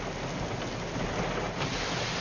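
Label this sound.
rain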